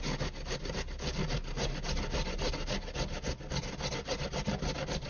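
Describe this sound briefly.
A carrot being grated by hand on a flat stainless-steel grater.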